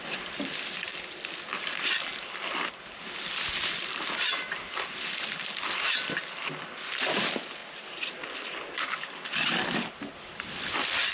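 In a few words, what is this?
shovel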